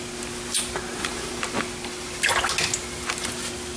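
A paintbrush being worked in a small cup of water: a string of light taps, clicks and small splashes, with a quick cluster of them about two and a half seconds in. A faint steady hum runs underneath.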